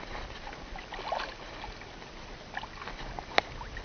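Sea water lapping and washing against a small fishing boat: a steady, even wash with faint scattered ticks, and one sharp click shortly before the end.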